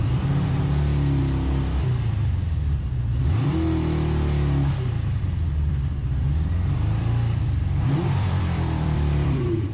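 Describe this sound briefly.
Suzuki GS650 four-cylinder motorcycle engine being revved over and over with throttle blips, its pitch climbing and falling back each time.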